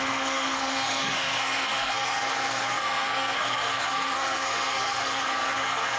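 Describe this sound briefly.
Electric heat gun switched on over wet epoxy resin.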